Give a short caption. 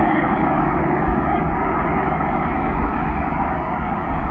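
Steady vehicle road noise, an engine-and-tyre hum that fades slowly; the distant rocket itself makes no sound here.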